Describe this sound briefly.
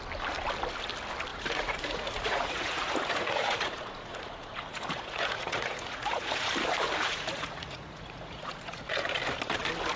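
Shallow canal water sloshing and splashing as a person wades through it and reaches in by hand, in uneven bursts with a few sharper splashes.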